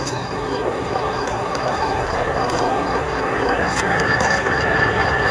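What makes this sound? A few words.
jet engine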